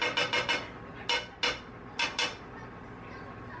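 A stirring utensil clicking against the side of a saucepan as a thick sauce is stirred, fast at first, about eight clicks a second, then a few single taps before it goes quiet.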